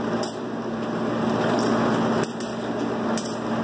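Pennies being set one by one into a floating aluminium-foil boat: about five light, irregularly spaced clinks of coin on coin. A low steady hum runs underneath.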